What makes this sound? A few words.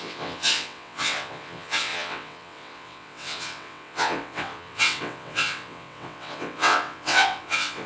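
spatula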